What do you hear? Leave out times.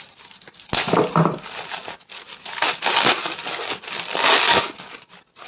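Plastic bubble wrap crinkling and rustling as it is pulled off a metal perfume tin by hand.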